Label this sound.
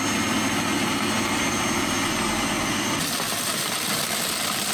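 blender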